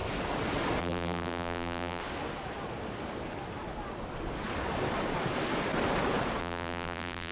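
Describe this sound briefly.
Small sea waves breaking and washing up over a fine-pebble beach at the water's edge.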